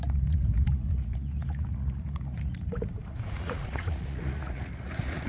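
Water lapping and splashing at the side of a boat as a musky is handled in a landing net, with a steady low rumble and small clicks and knocks, and a brief louder splash about three and a half seconds in.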